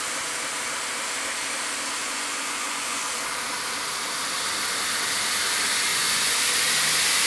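2x72 belt grinder running an abrasive belt over a 3D-printed drive wheel with nothing being ground, a steady rushing hiss. About two-thirds of the way through it grows louder as the VFD-driven motor is turned up from about 20% speed toward 35%.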